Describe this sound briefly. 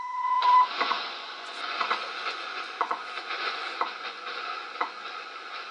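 WWV shortwave time signal on 10 MHz AM, heard through an Icom IC-R71E receiver's speaker.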